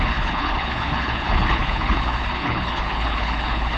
Via Trieste, Savogna DIsonzo GO, Italy - Quarry Devetachi
Quarry devetachi, crushing stones, trucks bring in new material.
Recorded with LOM Uši Pro, AB Stereo Mic Technique, 50cm apart.
Cava Devetachi